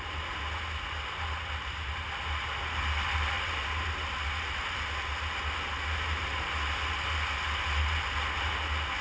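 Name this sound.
wind noise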